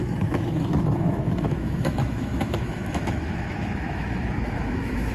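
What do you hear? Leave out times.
Road traffic passing nearby, a steady low rumble.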